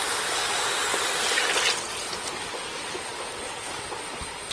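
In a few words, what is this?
water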